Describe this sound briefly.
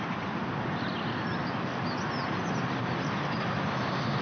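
Southern Railway Bulleid Battle of Britain class steam locomotive 34067 Tangmere approaching and running past with its train.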